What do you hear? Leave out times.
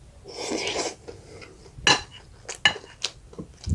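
Close chewing and biting of kimchi fried rice and jjapaghetti noodles: soft mouth clicks and crunches at irregular intervals.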